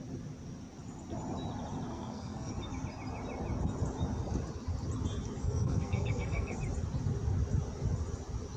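A bird gives a short, rapid trill three times and insects drone steadily from the wooded banks, over a louder, uneven low rumble.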